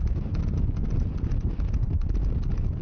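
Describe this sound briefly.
A horse galloping on asphalt, its hoofbeats ticking quickly and continuously over a steady low rumble.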